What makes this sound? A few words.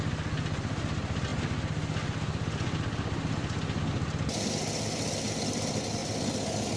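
threshing machine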